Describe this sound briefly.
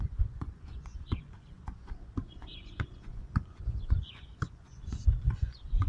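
A football tapped repeatedly on the foot as it is juggled and dribbled on grass.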